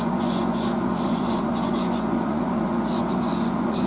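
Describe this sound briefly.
Marks-A-Lot permanent marker scratching and rubbing in short strokes on the worn black cabinet of a tube tester, blackening in the worn spots. A steady low hum runs under it throughout.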